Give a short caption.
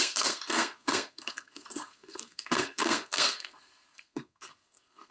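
Cardboard record mailer box and its paper insert being opened and handled.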